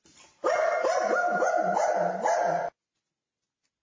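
A dog barking in a quick, unbroken run for a couple of seconds, which cuts off suddenly.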